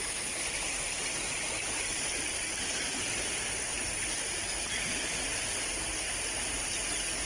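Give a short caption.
Steady, fairly faint sound of a wide river's current flowing past the bank.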